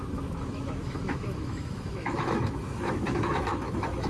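Hydraulic excavator's diesel engine running steadily under load as its bucket pushes against a stuck truck. Sharp clanks and scraping from the bucket, metal and dirt, come in a cluster from about two seconds in.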